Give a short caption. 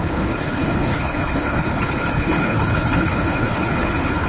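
Portable diesel air heater running: a steady hum with a fan's whine over it.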